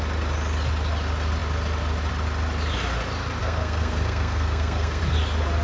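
Steady low-pitched rumble, with a few faint short chirps from about halfway through.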